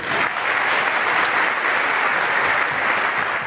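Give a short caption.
Audience of seated martial-arts students applauding.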